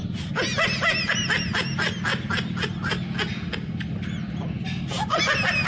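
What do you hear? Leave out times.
High-pitched, rhythmic laughter in quick repeated pulses.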